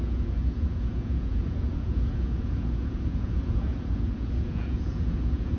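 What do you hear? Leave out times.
Commuter train heard from inside a passenger coach: a steady low rumble with a faint constant hum and an occasional light tick.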